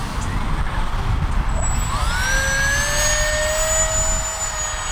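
50 mm electric ducted fan on a 4S battery whining in flight; about two seconds in it spools up, its pitch rising and then holding steady. Wind rumbles on the microphone throughout.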